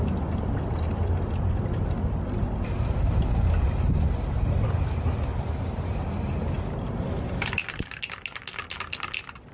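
Aerosol spray can of white plastic primer hissing in a steady spray, strongest for about four seconds mid-way. Near the end comes a run of quick sharp clicks, the can's mixing ball rattling as it is shaken.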